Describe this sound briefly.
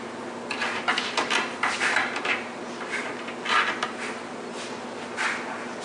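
Cat clawing at the bottom edge of a kitchen cabinet door.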